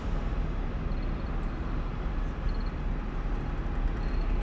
London, UK - Walking with Crickets
Continuing a sonic trend that originated in China during the Tang Dynasty, sound artist Lisa Hall from London College of Communication guides a group on a sound walk, each member carrying a small speaker playing sounds of a cricket. Binaural recording employing PM-01 Luhd microphones into a Tascam DR-05.